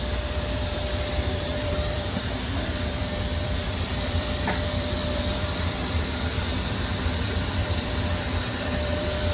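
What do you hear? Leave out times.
Steady rush of air with a deep rumble and a faint steady whine.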